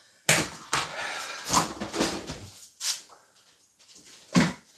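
A large plastic storage tub and its lid rattling and scraping as they are handled, followed by a refrigerator door being opened. There is a small knock midway and one sharp, loud knock near the end.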